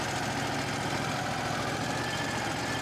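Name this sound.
sawmill engine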